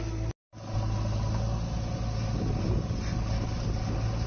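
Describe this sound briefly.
JCB 3DX backhoe loader's diesel engine running steadily at a constant speed as it digs and loads soil into the truck.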